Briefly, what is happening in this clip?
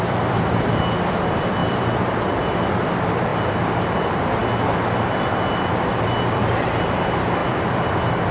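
Large car ferry's diesel engines running with a steady low hum under a constant wash of harbour noise, with a faint steady high whine throughout.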